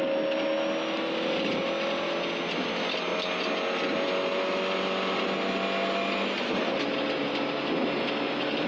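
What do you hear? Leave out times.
Volvo 940 rally car's engine heard from inside the cabin, setting off from the stage start and accelerating hard.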